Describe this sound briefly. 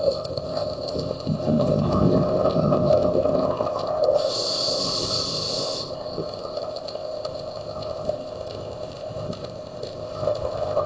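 Scuba diver breathing through a regulator underwater.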